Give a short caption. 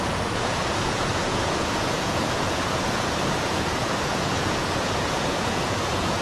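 Mountain stream rushing steadily, an even unbroken noise with no changes.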